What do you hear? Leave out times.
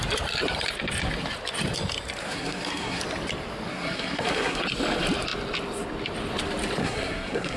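Scattered clicks and knocks from rod, reel and boat handling over a low rumble of wind and water, as a hooked redfish is fought at the side of the skiff and brought to the net.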